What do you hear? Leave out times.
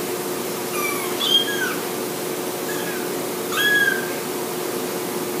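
Three-week-old kittens mewing.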